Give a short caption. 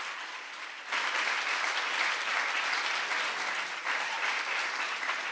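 Audience applauding.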